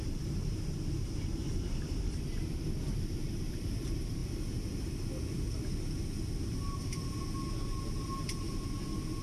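Airliner cabin noise during the landing rollout on the runway: a steady low rumble that eases a little in the second half as the aircraft slows. A faint thin whine comes in about six and a half seconds in, with a few faint ticks.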